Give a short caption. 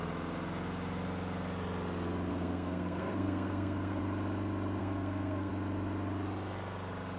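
Yanmar 4LHA-STP four-cylinder turbocharged marine diesel running on a test stand: idling steadily.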